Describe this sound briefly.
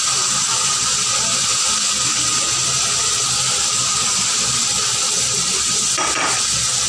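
Pork pieces sizzling in a wok.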